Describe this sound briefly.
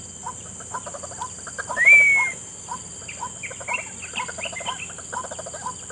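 White-breasted waterhens (wak-wak) calling from cover.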